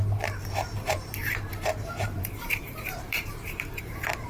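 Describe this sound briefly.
Crisp crunching as a person bites and chews hard brown discs.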